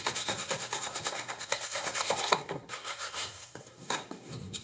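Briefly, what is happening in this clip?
Fast back-and-forth rubbing of a hand-held pad over a circuit board's tracks, scraping away the coating to expose a cracked copper track.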